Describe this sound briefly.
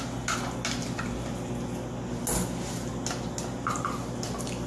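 Spatula and measuring cup knocking against a stainless steel mixing bowl while mayonnaise is scraped in.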